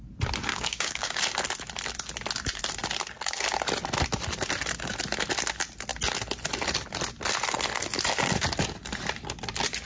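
Plastic wrapper of a 2022 Donruss football fat pack crinkling and tearing as it is pulled open by hand. It makes a dense crackle that dies away near the end.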